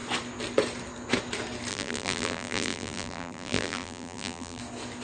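Crinkling and rustling with scattered light clicks and knocks, from handling plastic parts and packaging of a flat-pack prop, over a faint steady hum.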